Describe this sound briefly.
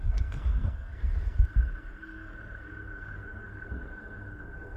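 Bumps and knocks of a person climbing in through a window over a radiator and dropping into a room.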